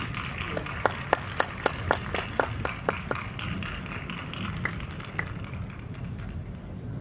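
Hand claps close by, about four a second for a couple of seconds, then two single claps, over the steady background noise of a large stadium crowd.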